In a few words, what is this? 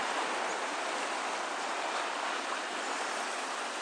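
sea waves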